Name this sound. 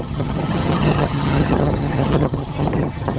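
vehicle wind noise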